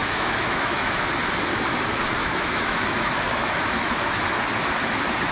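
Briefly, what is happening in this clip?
Steady rush of falling and flowing water from a waterfall and the rocky stream below it.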